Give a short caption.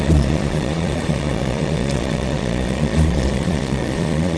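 Car engine and road noise heard inside the cabin while driving, a steady low drone.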